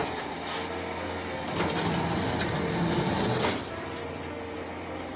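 Bobcat skid-steer loader's diesel engine running while it works its hydraulics and bucket to lift itself onto a truck bed. The engine gets louder under the load for about two seconds in the middle, with a clank near the end of that push, then settles back to a steady run.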